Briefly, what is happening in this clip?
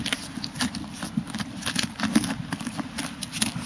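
Footsteps crunching on crusted snow and ice: an irregular run of short crackles and crunches.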